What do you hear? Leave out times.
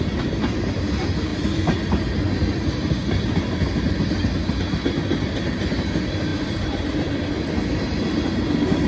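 Freight train's cars rolling past steadily, the continuous noise of steel wheels on the rails.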